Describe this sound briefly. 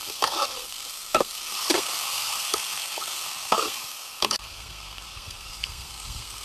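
Stir-fry sizzling in a steel wok, with a metal spatula scraping and clanking against the pan again and again.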